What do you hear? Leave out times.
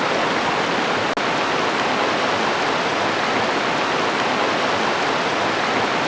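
Swollen, fast-running river rushing steadily over rocks and shallows.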